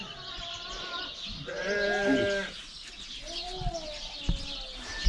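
Sheep bleating: several calls in a row, the loudest lasting about a second about one and a half seconds in, with a few low thumps near the end.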